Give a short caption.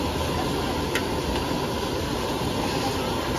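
Instant noodles frying in a large steel wok, a steady hiss of sizzling and steam.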